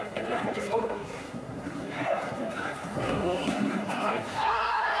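Spectators' voices talking and calling out over the hoofbeats of polo ponies on the arena's dirt footing. Near the end there is a loud, long cry that rises and falls in pitch.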